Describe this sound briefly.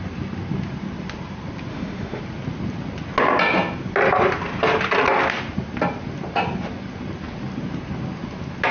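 Iron bake-oven door and tin baking pan clanking and scraping: a series of sharp, irregular metal knocks, some ringing briefly, as the pan goes into the oven and the door is worked and latched.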